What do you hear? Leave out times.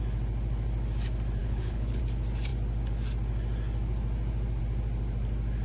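A steady low hum.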